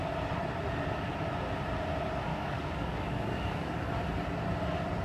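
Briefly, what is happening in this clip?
MTR M-Train electric multiple unit running at speed through a tunnel, heard from inside the car: a steady rumble of wheels on rail with a steady whine over it.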